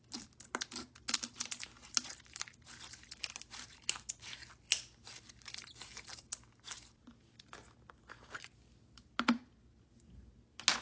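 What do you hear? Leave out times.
Clear, thick slime with sugar beads being worked by hand, giving faint, irregular clicks, pops and crackles.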